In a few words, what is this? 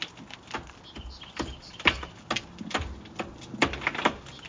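metal pipe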